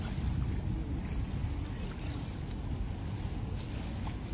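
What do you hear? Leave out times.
Motorboat under way, its engine a steady low rumble, with wind buffeting the microphone.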